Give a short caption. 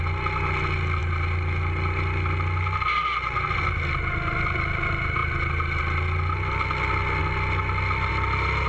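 Two-seater go-kart's motor running hard.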